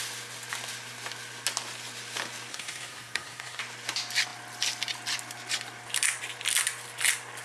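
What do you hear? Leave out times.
Kitchen scissors snipping raw chicken breast into strips.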